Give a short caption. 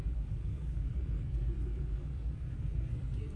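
Car driving on a wet, slushy road, heard from inside the cabin: a steady low rumble of engine and tyre noise.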